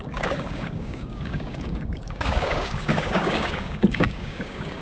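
Kayak paddle strokes dipping and swishing through shallow water, with a louder stretch of splashing in the middle, over wind buffeting the microphone.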